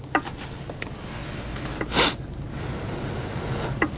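A few light clicks of metal spoons against ceramic bowls as chili is scooped, with one short sharp breath about two seconds in, over a low steady hum.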